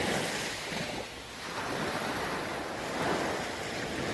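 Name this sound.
ocean waves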